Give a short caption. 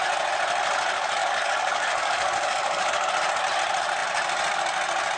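StuG III assault gun's Maybach V12 petrol engine idling steadily.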